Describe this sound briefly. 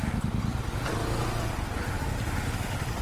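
Motorcycle engine running steadily at low revs.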